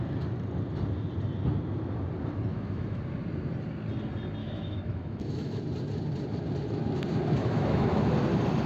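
Passenger train running on rails: a steady rumble of wheels and coaches that grows louder near the end.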